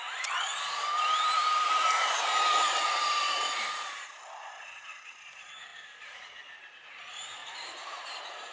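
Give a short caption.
Electric Traxxas RC trucks driving on asphalt, their motors and gears whining up and down in pitch as they speed up and slow down, with scattered ticks and clicks.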